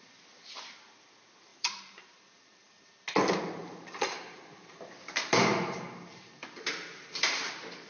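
Handling noise from a laboratory gravure printing machine: a couple of small clicks, then from about halfway a series of metal clunks and clatters as its clamping frame and plate carriage are worked by hand. The loudest knock comes a little past the middle, over a low steady hum that starts with the clatter.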